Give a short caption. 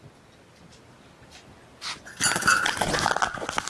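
A kitten rubbing and nuzzling against the webcam.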